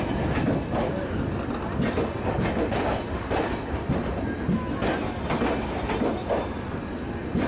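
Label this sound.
train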